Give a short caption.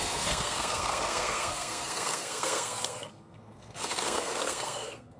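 Gardtech 6-inch electric mini chainsaw running and cutting through fallen tree branches.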